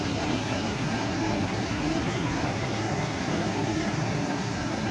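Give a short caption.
Kubota DC35 rice combine harvester running steadily as it cuts and threshes rice.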